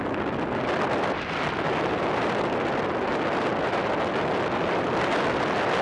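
Loud, steady wind rush buffeting the microphone of a moving motor scooter.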